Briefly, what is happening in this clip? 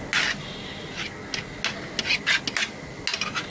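Metal spoon and fork clinking and scraping against a baking tray and a serving platter as cooked snapper fillets are lifted across; a scatter of light, irregular clicks.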